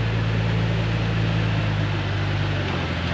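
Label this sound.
truck engine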